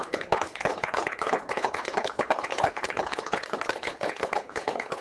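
Audience applauding with dense, many-handed clapping that dies down at the very end.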